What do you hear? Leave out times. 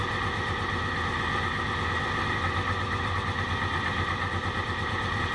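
Porsche 935's turbocharged flat-six idling, heard from inside the cockpit.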